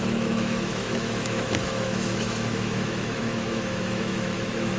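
Steady low background hum with a few faint clicks about one and a half seconds in.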